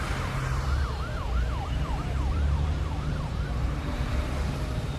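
Emergency vehicle siren: a held wail that breaks into a fast yelp, rising and falling about three times a second, then fades out about three and a half seconds in, over a steady low rumble.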